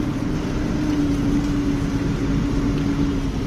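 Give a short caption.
Tractor engine running steadily under way, heard from inside the cab.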